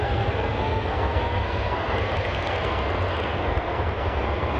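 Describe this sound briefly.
Twin jet engines of a United Boeing 777 spooling up on the takeoff roll.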